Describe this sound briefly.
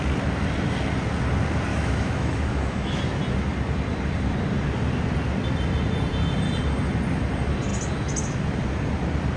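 Steady low rumble of dense city traffic on a multi-lane avenue.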